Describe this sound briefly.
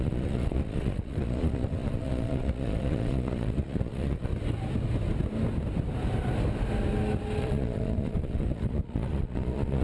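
BMW E36 race car's engine heard from inside the cabin, running hard on track, its pitch climbing and dropping back again and again as it accelerates and shifts, over steady road and wind noise.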